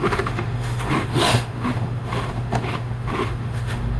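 Several short scratching, rubbing sounds close to the microphone, the loudest about one and a half seconds in: a hand rubbing at the head near the earphone mic.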